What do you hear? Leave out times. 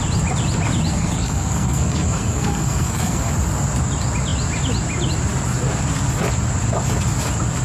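Insects chirping in rows of short, rapid pulses, over a steady low rumble and a faint steady high whine.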